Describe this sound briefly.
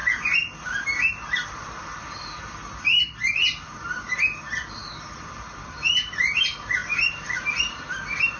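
Cockatiel chirping.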